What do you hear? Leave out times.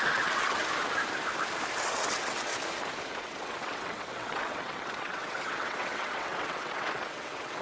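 Go-kart running at racing speed.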